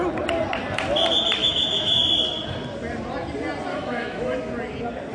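A single high, steady signal tone lasting just over a second, starting about a second in, over gym crowd chatter, with a few sharp clicks just before it.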